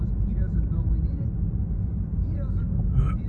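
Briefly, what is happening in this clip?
Road and engine noise heard inside a moving car's cabin: a steady low rumble, with faint talk running underneath.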